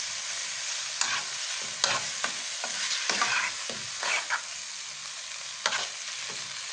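Minced pork and beef frying in a little oil in a pan, sizzling steadily, while it is stirred and broken up with irregular scraping strokes against the pan.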